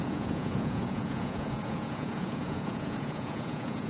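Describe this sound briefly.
Steady, high-pitched chorus of insects, unbroken throughout, with a low rumble underneath.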